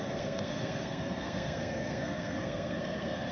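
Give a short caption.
Propane jet burner of a crawfish boiler running steadily, an even, continuous rushing roar that neither rises nor falls.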